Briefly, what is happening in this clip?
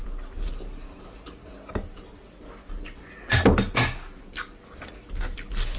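Close-miked eating sounds: food handled by hand and chewed.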